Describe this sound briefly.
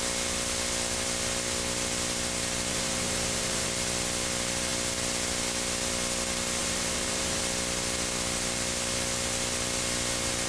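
Steady tape hiss with a low mains hum and its overtones from a digitized VHS tape playing with no programme sound.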